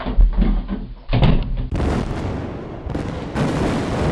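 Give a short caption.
Large explosion: a run of deep booms and crackling.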